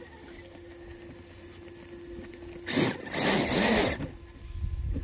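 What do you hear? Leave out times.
Brushless motor of a Redcat Gen8 RC rock crawler (Hobbywing Xerun Axe system, 2800 kV) whining steadily at low crawling throttle.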